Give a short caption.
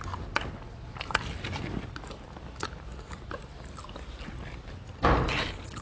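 A man chewing meatballs in peanut sauce, with wet mouth sounds and scattered small clicks of a metal spoon and fork on a plastic plate.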